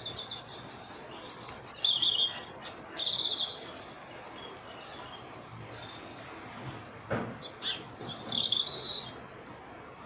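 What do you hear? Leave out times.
Small birds chirping and trilling in repeated bursts of high, quick notes, with short pauses between bursts.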